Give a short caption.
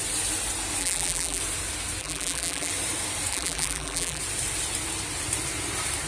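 Moderate rain shower falling steadily: an even hiss with a patter of drops, rising a little now and then.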